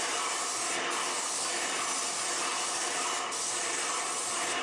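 Paint sprayer spraying a ceiling with a steady hiss, broken by a few very short gaps where the spray stops for a moment.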